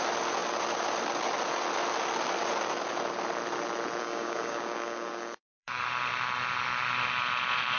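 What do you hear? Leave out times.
An MTO-Sport gyrocopter's Rotax flat-four engine and pusher propeller running hard through the takeoff roll and climb-out, heard from the open cockpit with a rush of air noise.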